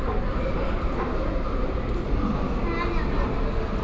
Tamsui Line, Taipei City - Tamsui Line (Taipei Metro)
from Minquan West Road Statio. to Mingde Station, Binaural recordings, Zoom H4n + Soundman OKM II
Taipei City, Taiwan, 21 January, 20:31